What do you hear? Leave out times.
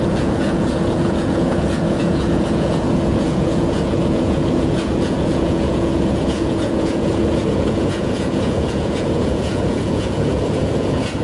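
New Holland 8070 combine harvester running, its engine and threshing machinery going steadily as it crawls on rubber tracks through a rice paddy.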